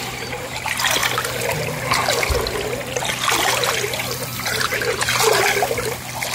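Hooked sea bass splashing at the water's surface as it is reeled in, a run of splashes about a second apart, over a faint steady low hum.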